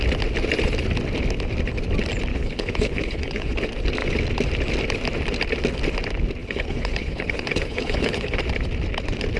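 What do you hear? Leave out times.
Mountain bike rolling fast down a rough dirt trail: constant rattling and clattering of the bike over stones, tyres crunching on gravel, with wind buffeting the microphone.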